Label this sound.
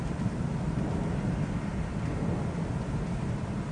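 thunderstorm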